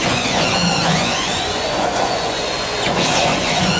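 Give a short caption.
Gantry laser cutter cutting wood veneer.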